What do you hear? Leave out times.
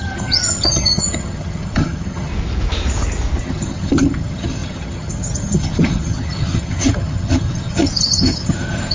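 Knife blade cutting and prying into the hard rind of a large pale-skinned pumpkin, giving sharp cracks and clicks.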